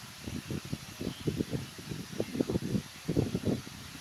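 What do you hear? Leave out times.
Irregular low rumbles and bumps of handling noise on a hand-held phone's microphone, while a makeup brush is worked over the cheek.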